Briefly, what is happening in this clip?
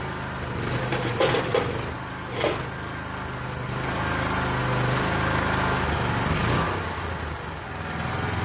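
2023 AGROTK QS12R mini excavator's small engine running under load as the machine is driven on its tracks and slewed, the engine note rising and falling as the controls are worked.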